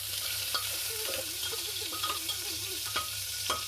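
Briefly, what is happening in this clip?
Sliced onions sizzling in hot oil with whole spices in an aluminium pressure cooker, a steady hiss throughout.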